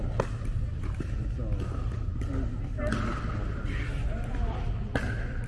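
A few sharp pops of pickleball paddles hitting a plastic ball, echoing in a large hall, the clearest about half a second in and another near the end, over men's voices talking.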